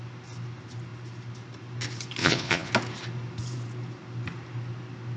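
Tarot cards being handled: a few faint clicks and soft rustles over a low steady room hum, with a brief murmur about two and a half seconds in.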